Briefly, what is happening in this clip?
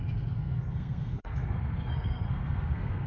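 Steady low outdoor rumble with a few faint bird chirps.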